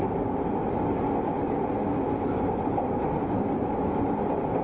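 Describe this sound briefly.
Running noise of an E217-series EMU motor car (MoHa E216) heard inside the car: a steady rumble of wheels on the rails.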